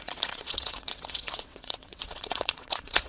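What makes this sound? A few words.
card pack wrapper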